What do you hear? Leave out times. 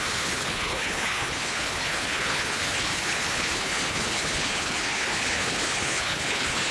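FlowRider surf simulator's pumped sheet of water rushing steadily up the wave as a bodyboarder rides it, a continuous loud rush of water.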